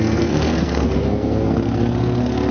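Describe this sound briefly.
Racing motorcycle engines revving hard up a hill-climb course, the pitch climbing and dropping with each gear change.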